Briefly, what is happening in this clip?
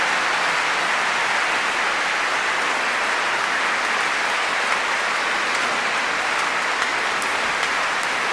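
Concert audience applauding.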